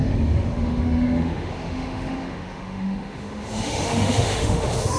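Motor vehicle engines running in street traffic, a steady low rumble and hum that eases off midway and builds again. A short high-pitched squeal comes near the end.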